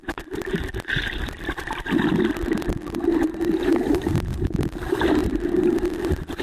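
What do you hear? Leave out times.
Sea water heard through a camera submerged while its holder swims: a muffled, continuous, uneven sloshing and gurgling with frequent short knocks.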